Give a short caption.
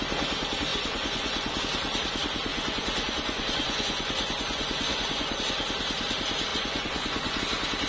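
Engine of a homemade truck-mounted circular sawmill running steadily with its blade spinning.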